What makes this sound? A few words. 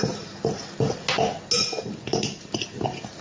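fork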